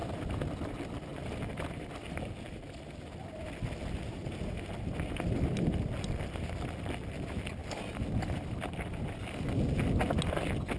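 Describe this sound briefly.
Mountain bike rolling down a gravelly dirt trail: a steady low wind rumble on the microphone mixed with tyre noise on the dirt and scattered small rattles and clicks from the bike.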